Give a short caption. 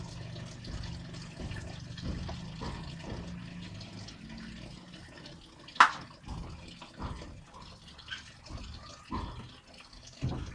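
Rainwater running and dripping steadily, with a few sharp knocks.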